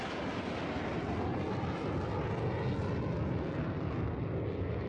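Avro Vulcan delta-wing bomber's four Rolls-Royce Olympus turbojets, loud as it flies low past. Near the end the high-pitched hiss fades as it moves away, leaving a deep rumble.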